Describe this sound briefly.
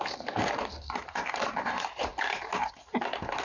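A cardboard blind box being opened by hand: its flaps and packaging rustle and crinkle in a quick, irregular run of small clicks.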